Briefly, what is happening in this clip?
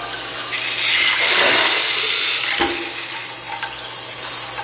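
Toilet tank flushing and refilling: a steady rush of water through the open tank of an American Standard Cadet III fitted with a TC auto-flush mechanism, with three louder swells of rushing water.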